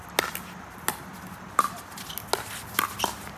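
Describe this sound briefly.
Pickleball rally: sharp pops of paddles striking the hollow plastic ball, about a dozen of them.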